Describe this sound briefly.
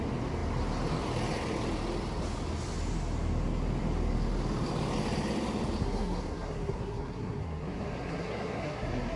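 A ScotRail diesel train idles steadily throughout.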